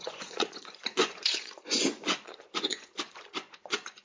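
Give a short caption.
A person slurps noodles in several long, noisy pulls.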